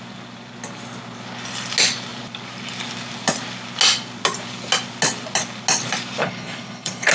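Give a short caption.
A metal spoon knocking and scraping against a stainless steel pan while cooked bottle gourd pieces are stirred.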